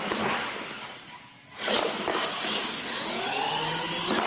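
Radio-controlled monster truck running on a concrete floor, a rush of motor, drivetrain and tyre noise. The noise fades and drops out briefly about one and a half seconds in, then comes back sharply. Near the end the motor's whine rises in pitch as the truck speeds up.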